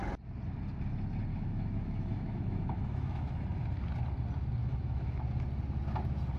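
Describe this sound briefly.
Heavy diesel construction machinery running steadily.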